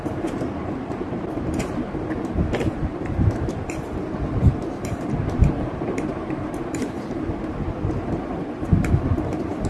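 Metal forks clicking and scraping on plates as two people eat quickly, a scatter of small irregular clicks over a low background.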